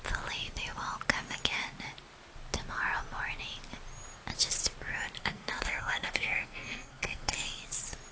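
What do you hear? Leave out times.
A woman whispering in short phrases separated by pauses.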